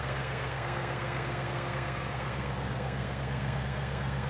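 Ford Shelby GT350's 5.2-litre flat-plane-crank V8 idling steadily, heard close up from the open engine bay.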